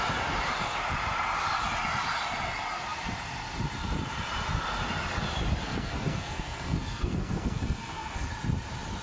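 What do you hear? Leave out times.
Intermodal freight train of container and tank-container flat wagons rolling past at speed: a steady rush of wheel and rail noise.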